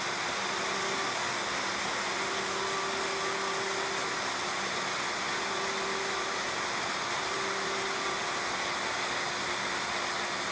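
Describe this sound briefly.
MPCNC router spindle running steadily while a fine engraving bit carves into MDF, a continuous hissing whine. Short whining tones come and go as the machine's stepper motors move the cutter.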